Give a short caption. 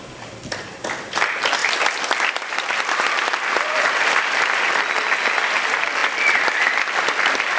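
Audience applauding.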